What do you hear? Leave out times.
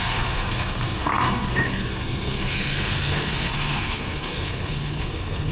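Thin crepe batter sizzling in a hot nonstick frying pan just after it is poured in, the hiss slowly fading as the pan is swirled.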